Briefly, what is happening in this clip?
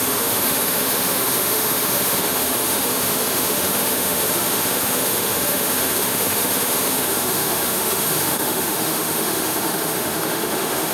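Jiangdong 8 hp single-cylinder diesel engine running steadily, belt-driving a coffee huller through dry coffee beans.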